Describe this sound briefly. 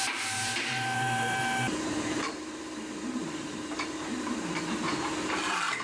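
Repair-shop tool noise at the rear suspension.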